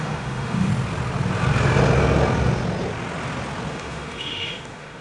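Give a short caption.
A road vehicle passing by.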